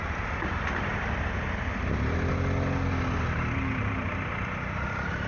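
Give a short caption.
Motorcycle engines running in a group, with a steady low rumble.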